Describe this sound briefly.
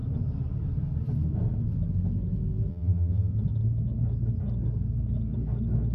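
Minibus engine and road noise heard from inside the cabin while driving.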